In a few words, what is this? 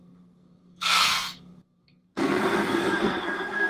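coffee grinder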